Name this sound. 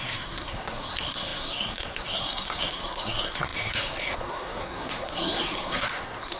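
pouring water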